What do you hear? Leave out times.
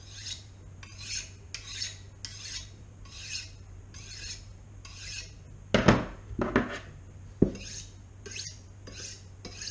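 Kitchen knife being sharpened on a honing steel.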